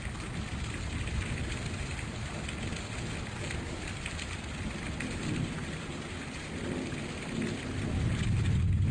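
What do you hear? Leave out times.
Steady heavy rain during a summer thunderstorm.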